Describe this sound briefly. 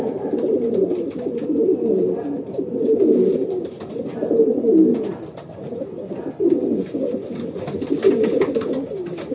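Racing pigeons cooing inside a loft, many overlapping coos throughout.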